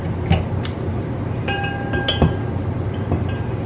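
A brief light clink that rings with a short high tone about two seconds in, among a few soft clicks.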